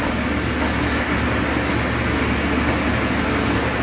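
Steady low hum and faint hiss of room background noise, with no distinct events.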